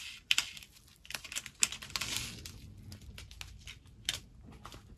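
Small clear plastic bags of diamond painting drills crinkling and rustling as they are handled and turned over, with scattered light clicks. The rustle is strongest at the start and again about two seconds in.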